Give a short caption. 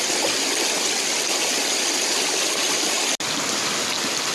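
Shallow river rushing and splashing over rocks, a steady noise throughout.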